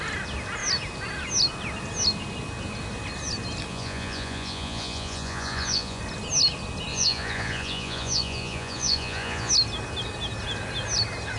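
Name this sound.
songbird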